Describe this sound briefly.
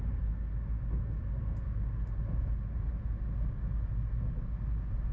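Steady low rumble of an N700S Shinkansen running at speed, heard from inside the passenger cabin, with a few faint clicks.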